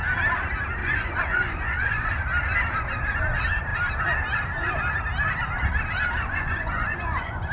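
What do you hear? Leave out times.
A large flock of cackling geese calling without pause, a dense chorus of many short, high-pitched honks overlapping as birds come in to land.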